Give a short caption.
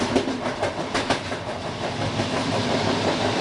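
Train wheels running over the track, heard from inside the train.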